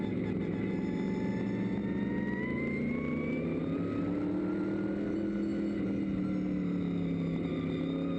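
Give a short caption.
Vintage modified race car's engine at racing speed, heard from inside the cockpit: loud.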